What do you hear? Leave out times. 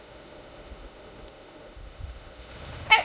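Willow ptarmigan calling.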